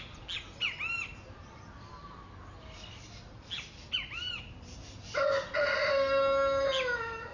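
A bird chirps in quick arched notes in small clusters. About five seconds in, a rooster crows: one long held call, the loudest sound, falling away at the end.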